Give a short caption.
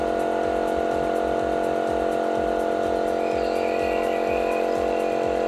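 Orion 100-SPX jet cleaner (electric high-pressure washer) running steadily under load through a spray gun with a 25-degree nozzle: a loud, even motor-and-pump hum.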